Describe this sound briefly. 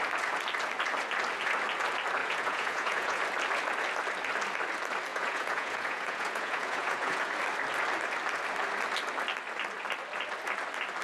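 A theatre audience applauding steadily: many hands clapping together in a dense, continuous patter.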